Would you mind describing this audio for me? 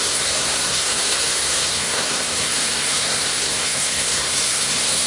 Sound effects > Objects / House appliances
Shower Running (no reverb)
Shower running in a bathroom.
bathroom, drip, plumbing, running, shower, water